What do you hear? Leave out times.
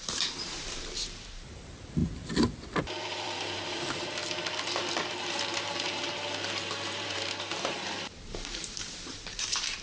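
Paper cards crinkling and being handled close to the microphone.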